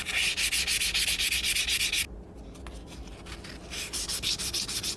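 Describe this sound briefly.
Hand-sanding an old knife's wooden handle and metal ferrule with a small sandpaper disc.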